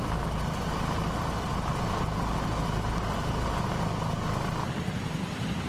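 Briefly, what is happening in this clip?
CH-47 Chinook tandem-rotor helicopter running loud and steady with its rotors turning.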